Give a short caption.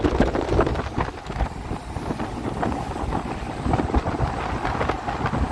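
Truck driving on an open road, heard from inside the cab: a steady rumble of engine and road noise, with wind buffeting the microphone.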